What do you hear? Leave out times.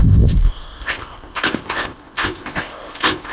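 Metal hand tools clicking and clattering in a car's engine bay.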